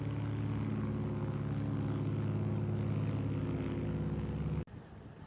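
A steady engine drone, an even hum of several tones, that cuts off abruptly about four and a half seconds in, leaving a quieter hiss of wind and surf.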